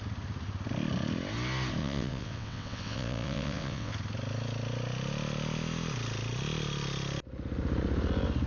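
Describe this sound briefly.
Dirt bike engine revving up and down repeatedly while riding.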